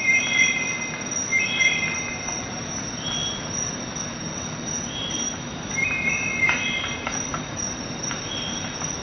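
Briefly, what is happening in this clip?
Insects chirping: short high chirps in little clusters.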